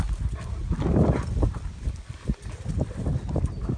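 A Great Dane breathing and snuffling close to the microphone as it plays, with irregular knocks and rustling, and a louder noisy burst about a second in.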